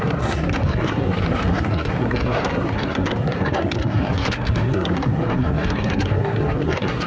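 MEMU electric train running at speed, heard on board: a steady rumble and rattle from the running gear and track, with wind buffeting the microphone.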